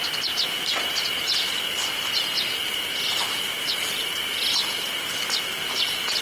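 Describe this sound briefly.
Birds chirping repeatedly in short, high calls over a steady high-pitched drone and background noise.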